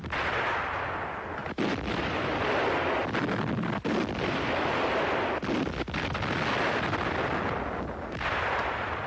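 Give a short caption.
Battle sounds of gunfire and artillery explosions: a dense, continuous noise broken by many sharp shots and blasts.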